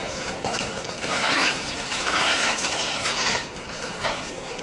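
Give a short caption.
A knife slicing through the baked crust of a pide on a wooden board.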